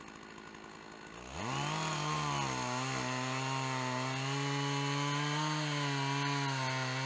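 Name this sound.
chainsaw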